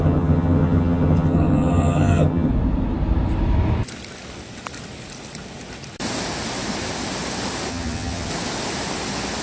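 Car road noise heard from inside the cabin while driving on a wet highway, steady and low, with a brief pitched tone about one and a half seconds in. It is followed by the steady hiss of rain falling on a flooded paved path.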